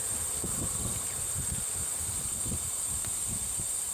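Outdoor field ambience: a steady, high-pitched chirring of insects, with a few soft, irregular low thumps.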